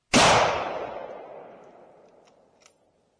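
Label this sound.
rifle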